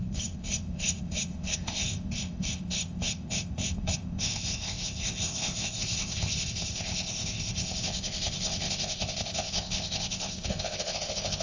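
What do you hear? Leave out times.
Small steel wire brush scrubbing flaking rust off a rusted serrated knife blade.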